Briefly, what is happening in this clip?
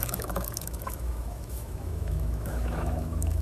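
Coconut milk being pressed out by hand: grated coconut squeezed in warm water over a plastic basin, the milk running and dripping back into the basin in many small, irregular splashes, over a low steady hum.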